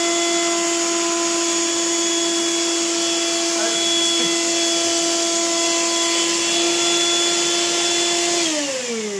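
2003 Electrolux lightweight bagless upright vacuum cleaner running, small but so loud, with a strong steady whine over a hiss. Near the end it is switched off and the whine falls in pitch as the motor winds down. The owner says it doesn't sound particularly healthy: its fan is loaded up with dust, dirt and hairs and it needs a service.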